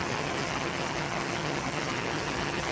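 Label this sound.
river rapids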